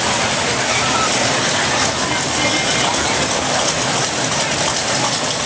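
Hot rod and classic car engines running at low speed as the cars creep past in a slow cruise, with the voices of a crowd of onlookers mixed in.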